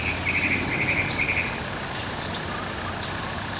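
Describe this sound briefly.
Acorn woodpecker pecking a palm trunk.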